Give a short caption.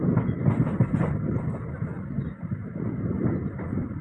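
Running noise of a passenger train heard from an open coach door: a steady rumble and rattle of the moving coach, with scattered clicks of the wheels over the rails.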